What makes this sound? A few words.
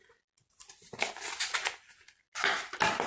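paper rustling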